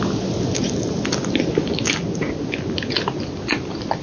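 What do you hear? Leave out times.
Close-miked eating sounds of a ladyfinger tiramisu: biting and chewing, heard as a steady run of small sharp clicks and crackles. A wooden fork cuts into the cake at times.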